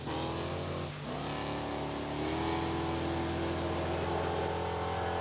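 Two drag-racing cars accelerating flat out away down the road. The engine note breaks and climbs again at two gear changes, about half a second and a second in, then holds a steady high pitch as the cars pull away.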